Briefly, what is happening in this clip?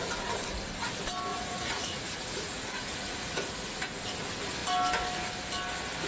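Onions, chillies and whole spices being mixed by hand in a pressure cooker pot: a steady hiss with soft scraping and a few short, light metallic clinks.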